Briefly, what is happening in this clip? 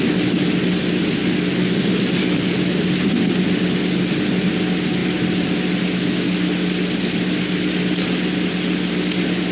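Steady low hum made of two constant tones, with a faint hiss over it, unchanging throughout; a few faint clicks now and then. No speech: room tone of a quiet hall.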